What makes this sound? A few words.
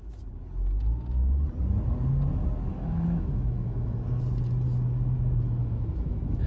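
car engine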